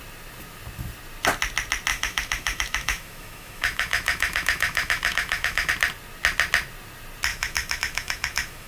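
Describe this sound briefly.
Fast typing on an Owlabs Link65 mechanical keyboard with lubed Durock T1 Sunflower tactile switches on an aluminium plate with PCB foam and JTK Night Sakura keycaps.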